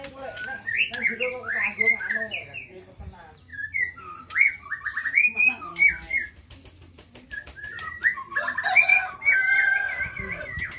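White-rumped shama singing in a cage: a fast, varied stream of whistles and chirps sliding up and down, with scattered clicks. It quietens for a moment about six and a half seconds in, then goes on with longer whistled phrases.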